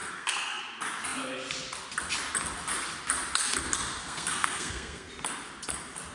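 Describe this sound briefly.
Table tennis balls clicking off bats and the table in quick rallies, the clicks coming thick and fast throughout, with short high squeaks in between.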